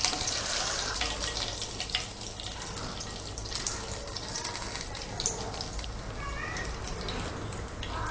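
Cumin seeds sizzling in hot oil in a nonstick pan: a faint steady hiss with scattered little pops and crackles. The seeds are crackling, the sign that the oil is hot enough for the next spices.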